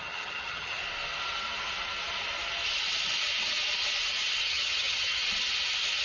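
H0-scale model freight train running on the layout's track: a steady rolling noise with faint whining tones. About three seconds in a louder, higher hiss starts suddenly, then cuts off abruptly near the end.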